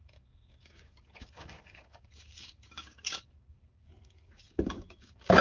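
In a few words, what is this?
tools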